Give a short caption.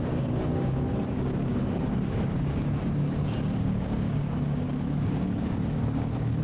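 Steady low drone of motor traffic, an engine hum that does not change.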